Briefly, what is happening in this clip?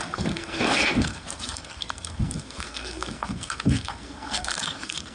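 Folded paper of a modular origami flower rustling and crinkling as hands press and adjust its petals.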